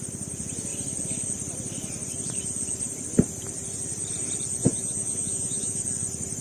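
Insects chirring steadily in a high, unbroken band, with two short sharp knocks, the first a little under three and a half seconds in and the second about a second and a half later.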